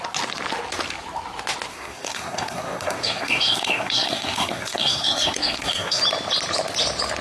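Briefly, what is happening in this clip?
Pot of vegetable soup boiling hard over a wood fire, with sharp pops and crackles throughout.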